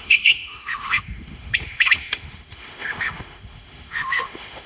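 Birds calling in short, high chirps, again and again, over a low rustling of movement through field vegetation.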